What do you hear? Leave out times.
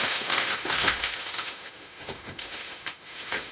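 Workbench handling sounds while covering foam rotor blades with heat-shrink film.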